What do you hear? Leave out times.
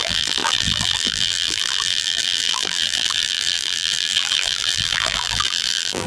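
Shallow stream water running and splashing as raw pork is rinsed and squeezed by hand in the current, with small splashes and drips throughout.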